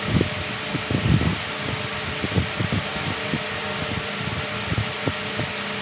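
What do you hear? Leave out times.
Electric standing fan running with a steady whir and faint hum, with irregular soft low thumps throughout.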